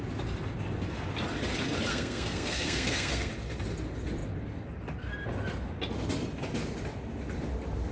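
Double-stack intermodal container train's well cars rolling past: a steady rumble of wheels on rail with repeated clacking over the joints. Brief faint wheel squeals come about halfway through and again near the end.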